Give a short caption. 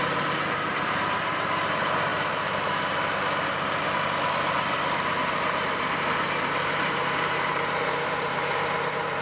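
Peterbilt semi truck's diesel engine idling steadily.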